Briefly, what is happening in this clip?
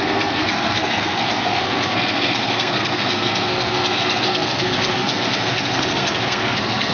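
Freight train running at close range: an MLW diesel locomotive's engine and ballast wagons rolling on the rails with a steady rumble.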